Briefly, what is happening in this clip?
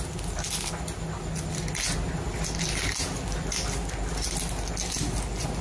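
Shell of a hard-boiled egg crackling and snapping as fingers peel it away.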